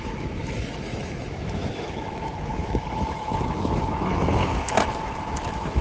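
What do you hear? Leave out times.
Bicycle rolling fast on a paved road: wind rushing over the microphone and tyre noise, with a steady thin whine and a few sharp knocks from bumps.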